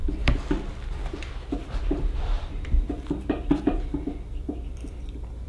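Needle and thread being drawn through a wet deer hide as it is hand-stitched onto a taxidermy form: a run of short, irregular scratches and rustles that die away about five seconds in.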